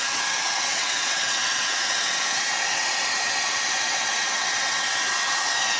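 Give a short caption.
Heat gun running steadily, a constant blowing hiss with a thin high whine, heating a magnesium chainsaw crankcase around its bearing bore so the tight crankshaft bearing will slide in.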